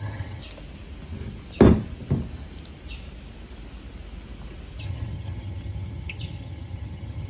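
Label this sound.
bird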